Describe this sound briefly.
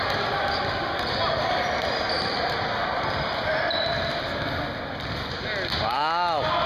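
Basketballs bouncing on a hardwood gym floor during play, with shouts and chatter from players and onlookers in a large, reverberant gym.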